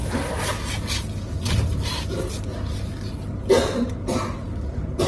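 Rubbing and scraping as an iPad is handled and slid across a work surface by gloved hands, in several short strokes over a low steady hum.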